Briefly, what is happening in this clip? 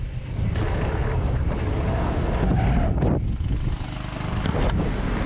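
Wind buffeting an action camera's microphone as a mountain bike is ridden, a loud steady rumble mixed with the bike's rolling noise.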